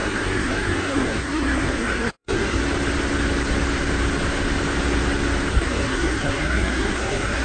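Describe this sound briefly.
Steady low hiss with a faint constant hum, the background noise of a webcam-style recording.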